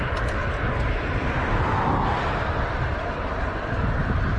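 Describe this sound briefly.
Steady wind rumble buffeting an action camera's microphone while cycling, with three brief swells of higher hiss.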